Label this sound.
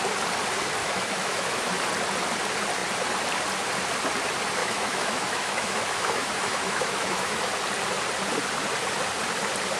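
waterfall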